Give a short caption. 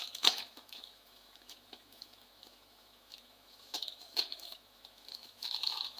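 Black plastic mailer bag being cut with scissors and torn open by hand, its plastic crinkling on and off, with a few sharp clicks.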